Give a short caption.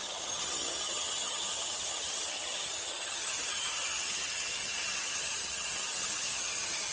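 Black & Decker sidewinder circular saw with a segmented diamond blade cutting concrete wet, a loud steady grinding whine.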